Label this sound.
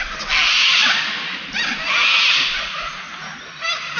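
kookaburra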